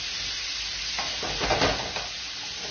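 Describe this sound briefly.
Prawns frying in a pan with a steady sizzle, while a wooden spoon stirring them knocks against the pan several times.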